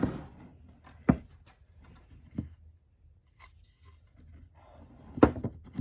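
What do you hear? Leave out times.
Cordless drill boring countersunk holes in a plywood cross brace with a countersink bit.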